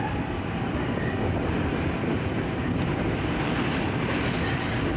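Double-stack container freight train rolling past, its wheels running steadily over the rails.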